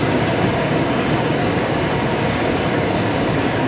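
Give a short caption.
Steady mechanical hum with a few held tones.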